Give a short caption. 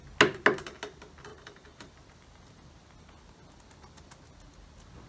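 Sharp clicks and knocks of a hose clip being worked off the bottom pipe of a coolant expansion bottle.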